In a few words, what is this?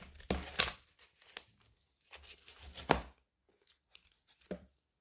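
cat tearing cardboard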